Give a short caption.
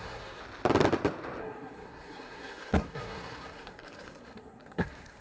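Fireworks going off.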